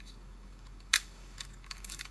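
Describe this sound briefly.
Canon Canonet QL17 GIII rangefinder camera being worked by hand: its leaf shutter fired and its film advance lever wound, giving about five sharp clicks with fainter ratcheting ticks between them.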